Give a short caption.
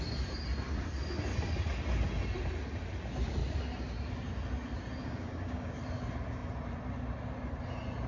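Freight cars rolling past at close range: a steady heavy rumble of steel wheels on rail.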